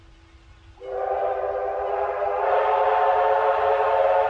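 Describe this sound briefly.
Steam locomotive K163's Victorian Railways five-chime steam whistle sounding one long blast.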